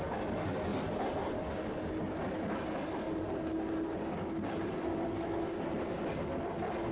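ER2T electric train coach running along the track, heard from inside at the end doors: a loud, steady rumble of wheels and running gear with a steady hum through it.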